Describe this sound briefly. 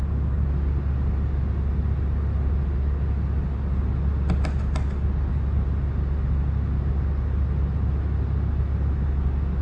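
Steady low hum over constant background noise, with a few faint short clicks now and then.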